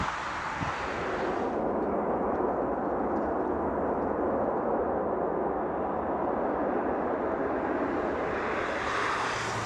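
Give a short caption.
Jet engines of large airliners landing, in a series of clips. It opens with a Boeing 777 rolling out after touchdown.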